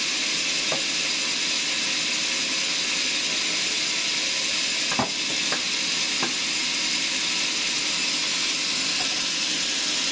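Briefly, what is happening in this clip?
Sawmill saw blade running steadily through a large log, a continuous hissing whine.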